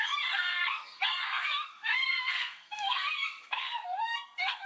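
Dog yelping in a run of about six high-pitched cries, each under a second long with short breaks between, as it tussles with a stuffed toy tiger.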